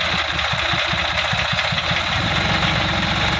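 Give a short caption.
Sonalika DI-50 RX tractor's diesel engine running steadily under load while its rear rotary tiller churns dry soil.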